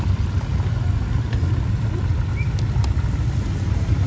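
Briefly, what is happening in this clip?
Steady low rumble of outdoor street ambience, with a few faint clicks.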